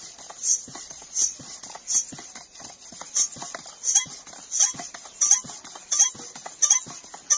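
Air pump worked in steady strokes, about one and a half a second, each stroke a short squeaky hiss, forcing air through a hose to pressurise a refilled aerosol spray can.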